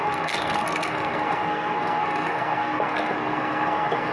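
A dry instant wheat-noodle block crackling and snapping as it is pressed by hand into a pan, with sharp crackles about half a second in and again around three seconds in. A steady hum and hiss runs underneath.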